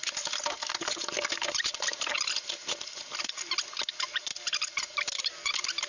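Plastic wrapping and packing material crinkling and rustling in a dense run of crackles as a computer monitor is lifted out of its cardboard box and unwrapped. It starts suddenly.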